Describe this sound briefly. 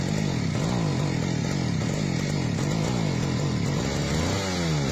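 Kawasaki TD40 small two-stroke engine running, its speed rising and falling repeatedly as it is revved.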